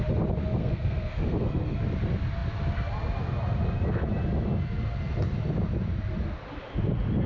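Zipline trolley rolling along its steel cable: a thin whine that rises slightly in pitch over a loud, steady low rumble, with a brief dip in the rumble about six and a half seconds in.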